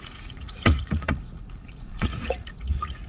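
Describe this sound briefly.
Diesel fuel dripping and trickling from a removed fuel filter housing into a plastic bucket, with a few separate knocks as the housing is handled.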